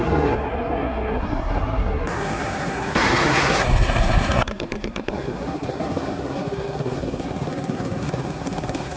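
AH-64 Apache attack helicopters in flight: steady rotor and turbine noise, changing abruptly at several cuts. It is loudest from about two and a half to four and a half seconds in, followed by a quick rattle of sharp strokes and then a steadier, quieter beat.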